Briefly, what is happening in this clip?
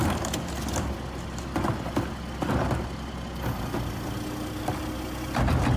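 Mack LE garbage truck idling while wheeled carts are banged into its Heil carry can, giving a string of clanks and thuds.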